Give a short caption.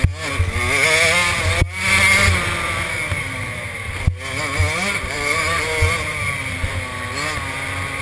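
65cc two-stroke motocross bike engine revving hard, its pitch rising and falling over and over as the rider works the throttle and gears, with wind rushing over the microphone.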